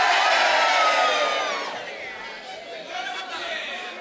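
Crowd cheering and shouting as a charanga brass band finishes its piece. A single held shout rings out about a second in, and the noise fades away over the last two seconds.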